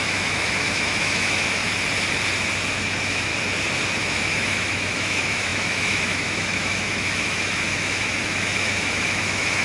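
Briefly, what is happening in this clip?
A high-speed passenger ferry's waterjet drives thrusting at speed: a steady rush of churning water with a constant low engine hum and a steady high whine underneath.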